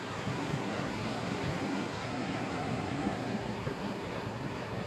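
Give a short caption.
Light sea waves breaking and washing up over a sandy, pebbly shore.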